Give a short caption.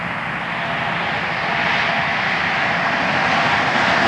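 Alstom Regio-Citadis electric tram-train passing on a main-line railway track.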